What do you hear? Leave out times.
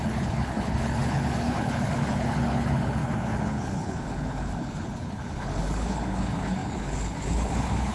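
Heavy diesel engine of earthmoving machinery working under load, its pitch rising and falling as it labours.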